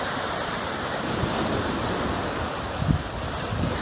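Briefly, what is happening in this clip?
Small waves breaking and washing up over a sandy beach.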